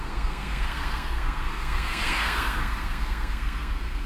cologne, innere kanalstrasse, stadtauswärts im verkehr
innere kanalstrasse stadtauswärts - nach köln nord - verkehr unter zwei unterführungen- nachmittags - auf innerer kanal strasse - parallel stadtauswärts fahrende fahrzeuge - streckenaufnahme teil 04
soundmap nrw: social ambiences/ listen to the people - in & outdoor nearfield recordings